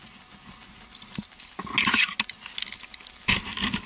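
Close rustling and scraping with a few sharp clicks, in two short spells: about two seconds in and again near the end. These are the handling noises of a tree climber gripping and moving on his climbing rope and gear.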